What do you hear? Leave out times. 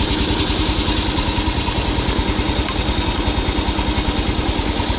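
Honda Super Cub C50's small single-cylinder four-stroke engine idling steadily.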